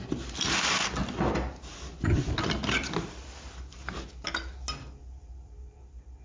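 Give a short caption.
Metal scooter transmission parts (clutch bell, clutch and torque-driver assemblies) clanking and scraping against each other and the cardboard box as gloved hands rummage through them and lift them out. The handling is irregular, with a few louder knocks.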